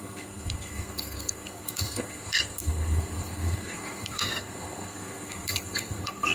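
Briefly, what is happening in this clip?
Metal fork tapping and clicking against a ceramic dish while pressing bread slices into beaten egg: scattered light clicks.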